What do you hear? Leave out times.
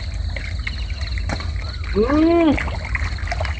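Hands splashing and squelching in shallow muddy pond water while fish are groped for by hand.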